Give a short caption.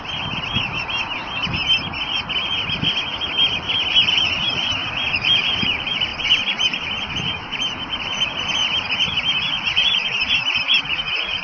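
A group of oystercatchers calling without a break: rapid, shrill piping notes that overlap one another.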